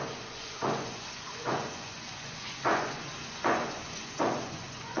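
Ground paste and onions sizzling in a hot nonstick pan, in regular surges about once every second, each sharp at the start and then fading, over a steady low hum.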